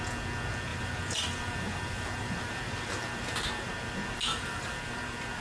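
Chewing pizza with sharp mouth smacks, two loud ones about a second and a half and four and a half seconds in and a softer one between, over a faint steady electrical hum.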